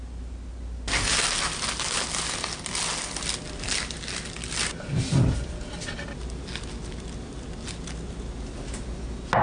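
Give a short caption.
Kitchen handling sounds.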